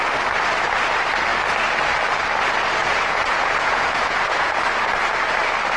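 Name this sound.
audience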